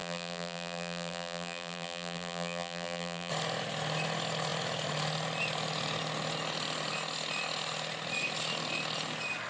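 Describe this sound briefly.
Diesel engine of an International Harvester four-wheel-drive tractor running steadily under load while pulling a tillage implement.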